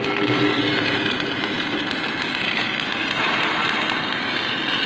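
Shielded metal arc (stick) welding with a 4 mm 309 stainless-steel electrode: a steady crackling hiss from the burning arc.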